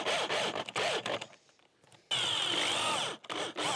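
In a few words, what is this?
power drill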